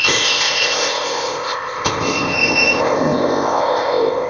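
Kaleido M2 Sniper coffee roaster dropping a finished batch: a sharp click, then the roasted beans rattle out of the drum and the cooling fan starts and runs steadily with a hum and a thin whistle. Two more sharp clicks come later.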